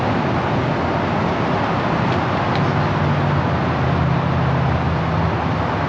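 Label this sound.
ambient noise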